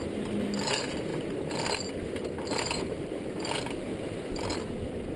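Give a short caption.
Rushing river water churning through a rotary screw fish trap.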